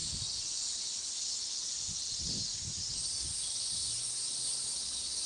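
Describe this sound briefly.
Steady high-pitched insect chorus.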